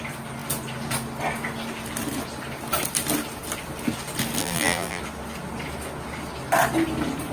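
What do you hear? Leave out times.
Fork and knife cutting through breaded fried chicken breast on a plate: a handful of sharp clinks of cutlery against the plate.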